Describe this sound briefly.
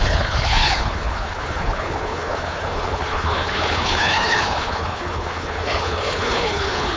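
EMAX Hawk 5 five-inch FPV racing quadcopter in flight, its motors whining and swelling up and down in pitch as the throttle changes.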